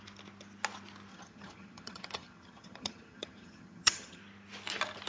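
Wiring loom and its plastic injector plug connectors handled over the fuel injectors: scattered sharp plastic clicks and taps, one loud click about four seconds in, then a burst of clicking and rustling near the end.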